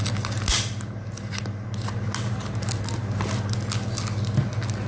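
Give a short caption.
A parcel's brown packing tape and paper wrapping being ripped open by hand.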